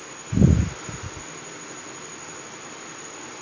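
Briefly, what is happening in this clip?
A steady high-pitched insect trill, pulsing finely and unbroken.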